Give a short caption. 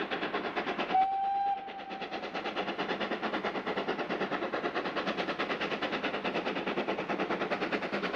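A steam-hauled goods train passing, its wagons rumbling and clacking over the rail joints.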